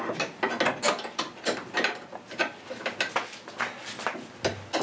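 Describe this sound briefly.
Hand ratchet wrench clicking, with clinks and knocks of tools and metal parts, in irregular runs with short pauses, as the radiator's mounting bolts are worked.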